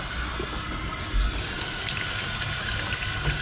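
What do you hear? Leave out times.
Kitchen faucet running steadily into a stainless steel sink over a dog being bathed, with a few soft knocks.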